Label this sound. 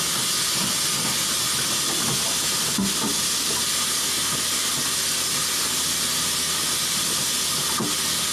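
faucet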